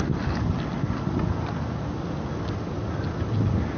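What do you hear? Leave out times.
Wind buffeting the microphone and a low rumble while riding a bicycle along a concrete jetty.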